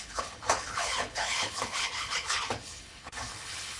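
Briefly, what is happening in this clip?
Slotted steel spoon scraping and stirring a thick onion and ginger-garlic paste around a stainless steel kadai, the paste sizzling in ghee on high flame.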